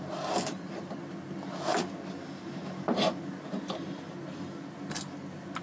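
Kitchen knife slicing burdock root on a plastic cutting board: a few separate knocks of the blade against the board, the loudest about two seconds in.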